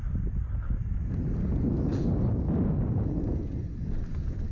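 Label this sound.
mountain bike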